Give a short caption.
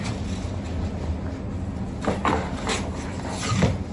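A cat playing and rolling about in a cardboard box with a crumpled paper ball.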